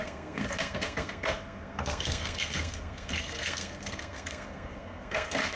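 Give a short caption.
Metal tongs and a serving spoon clinking and scraping against a frying pan and a plate as cooked crab and lobster pieces are lifted out, with the shells knocking together. The clicks come in clusters.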